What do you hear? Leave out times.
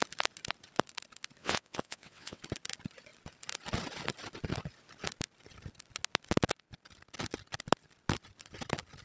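Fingers shredding cooked mackerel tuna in a bowl: a dense, irregular run of small crackles and clicks as flesh and skin are torn apart and flakes drop into the bowl.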